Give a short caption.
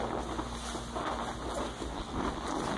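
Jiu-jitsu sparring in gis on foam mats: cotton gi cloth rustling and scuffing as the grapplers grip and shift, with scattered sharp knocks and thumps of bodies and limbs on the mats, coming and going irregularly.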